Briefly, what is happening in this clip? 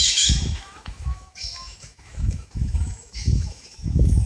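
Footsteps and handheld-camera thumps at a walking pace, with birds calling.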